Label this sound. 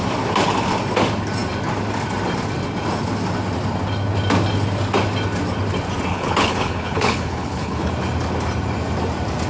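passenger train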